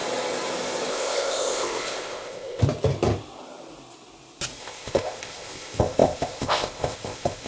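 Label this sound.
hair dryer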